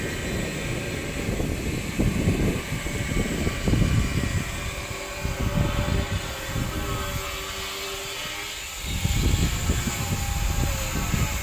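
Wind rumbling on the microphone in uneven gusts.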